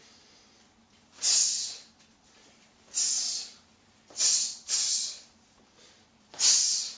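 Sharp, forceful breaths pushed out with each technique of a Taekwon-Do block, snap kick and double punch sequence. There are five breaths about a second apart, and the third and fourth come as a quick pair with the two punches.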